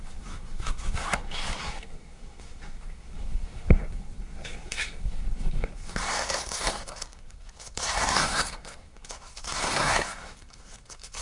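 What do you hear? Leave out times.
Chef's knife cutting through iceberg lettuce on a bamboo cutting board.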